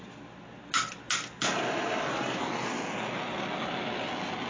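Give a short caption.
Handheld gas torch.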